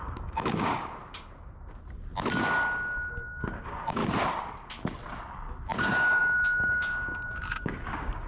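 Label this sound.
gunshot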